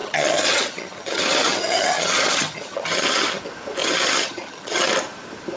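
Repeated slurping hiss as a wine taster draws air through a mouthful of red wine to aerate it on the palate, about once a second.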